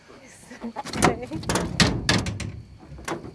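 A person laughing, with a run of short knocks and clatters several a second.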